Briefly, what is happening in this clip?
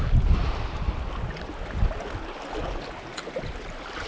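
Wind buffeting the microphone over sea water washing against rocks.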